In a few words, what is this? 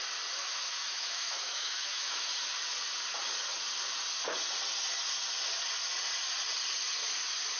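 steam locomotive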